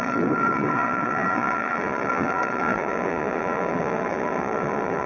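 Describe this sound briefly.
Bobcat skid-steer loader's diesel engine running with a steady high whine over its drone.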